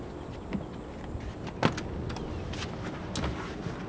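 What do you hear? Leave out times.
A sliding glass patio door being handled and slid: a handful of soft clicks and knocks spread through.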